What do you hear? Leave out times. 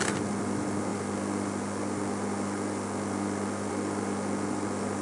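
Steady low mechanical hum.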